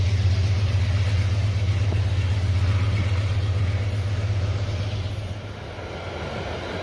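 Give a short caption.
Vale GE Dash 9 diesel-electric locomotive passing at speed with a loaded iron-ore train.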